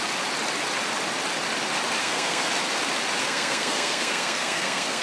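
Heavy rain pouring down, heard from under an open-sided shelter roof: a steady, even hiss with no let-up.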